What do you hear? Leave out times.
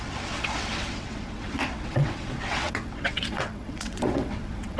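A wooden spoon tapping and scraping against a glass mug while a sauce is stirred.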